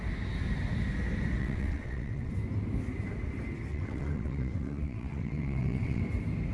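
Shinkansen bullet train running at speed, heard from inside the cars: a steady low rumble with a thin, steady high whine above it.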